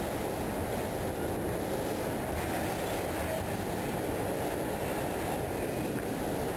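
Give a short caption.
Autorack freight cars rolling past close by: a steady rumble of steel wheels on the rails, with an occasional faint click.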